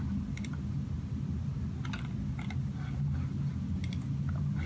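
A few scattered, irregularly spaced clicks of keys and trackpad on a MacBook Pro laptop, as a web form is filled in, over a low steady hum.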